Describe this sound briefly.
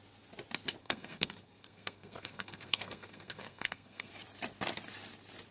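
Light handling sounds: a run of small sharp clicks and taps.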